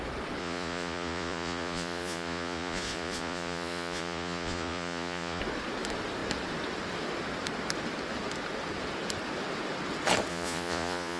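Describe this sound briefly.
Steady rush of a river flowing over stones, with frequent sharp crackles and pops from a burning stick-bundle Swedish torch.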